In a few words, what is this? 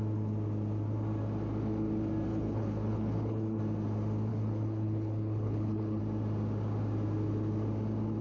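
lawn mower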